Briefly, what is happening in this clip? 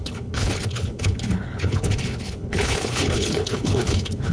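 Aluminum foil crinkling as it is folded and pressed by hand around a raw meatloaf.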